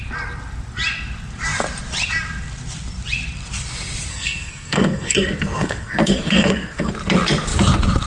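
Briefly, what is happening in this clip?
Hand tools working on a car's drum brake.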